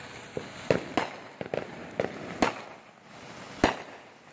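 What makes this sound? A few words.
firework fountain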